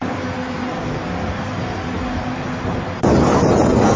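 Steady background hum of a hangar with a faint held tone. About three seconds in it cuts abruptly to louder, rougher outdoor flightline noise.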